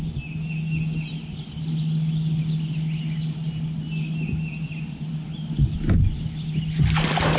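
A hooked bass thrashing and splashing at the water's surface beside a kayak, a loud, rough splashing starting about seven seconds in, after a sharp thump about six seconds in as the topwater lure is struck and the hook is set.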